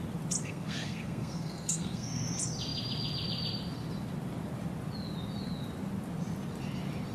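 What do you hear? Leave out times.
Birdsong: many short, sharp high chirps.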